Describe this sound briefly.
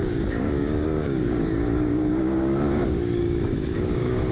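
Pit bike engine heard from on board while racing, revving up and dropping back again and again as the rider accelerates, shifts and rolls off for turns.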